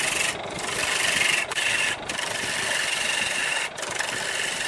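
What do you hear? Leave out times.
Wood lathe turning a large rough log while a hand-held turning tool roughs it round.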